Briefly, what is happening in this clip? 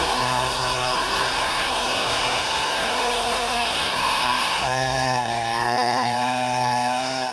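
Two-stroke chainsaw at full throttle, ripping lengthwise along a mahogany log.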